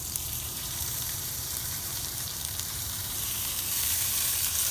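Chopped onions, scallions and hot pepper sizzling in hot oil in an aluminium pot as they are sautéed. The sizzle starts suddenly as they go in and grows a little louder about four seconds in.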